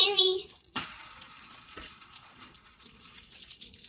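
A girl's voice briefly, then faint rustling and small clicks of something small being handled.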